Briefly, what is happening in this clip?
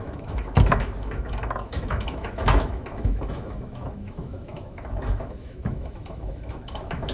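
Foosball play on a table with plastic men: the ball clacking off the men and the table walls while the rods and handles rattle, with about six sharp cracks of shots and blocks spread through.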